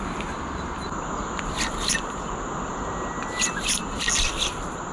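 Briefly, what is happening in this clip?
Spinning rod and reel handled aboard a small boat.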